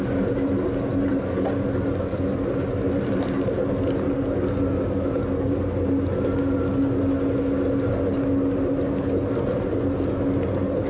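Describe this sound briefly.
Amtrak Coast Starlight passenger train running at speed, heard from the rear of the train: a steady rumble of wheels on the rails under a steady droning hum, with faint scattered clicks.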